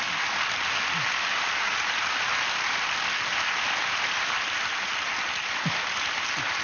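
Studio audience applauding, a dense, steady clapping of many hands.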